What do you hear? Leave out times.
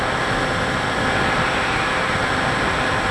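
Bixler RC plane's electric motor and propeller whining steadily over loud wind rush, heard from the onboard camera.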